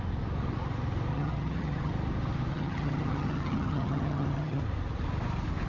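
Motorcycle running steadily at riding speed, with a dense low rumble of wind on the microphone over the engine.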